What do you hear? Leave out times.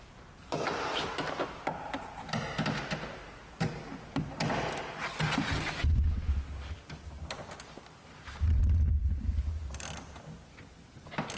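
Ratchet wrench clicking in quick runs while the side mirror's mounting screw is undone, with scraping and handling noise. Two heavy low thumps stand out.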